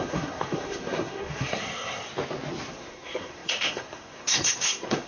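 Springer spaniel puppy scrabbling in its fabric dog bed: rustling with scattered sharp knocks and scrapes, a quick cluster of them past the middle.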